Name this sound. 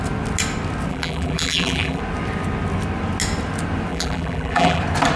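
spoon and bowl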